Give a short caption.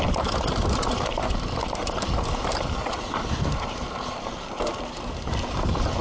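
Mountain bike riding fast down a dirt singletrack: the tyres rumble over the dirt and the bike rattles with many short clicks, while wind buffets the microphone.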